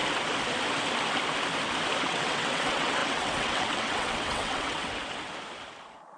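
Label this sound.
stream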